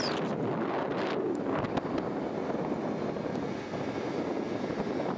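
Wind rushing over the microphone on a moving motor scooter, mixed with the scooter's engine running at a steady road speed.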